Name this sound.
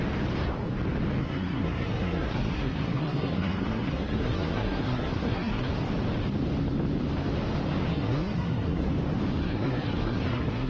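motorcycle engine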